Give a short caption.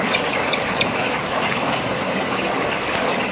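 Steady outdoor background rush.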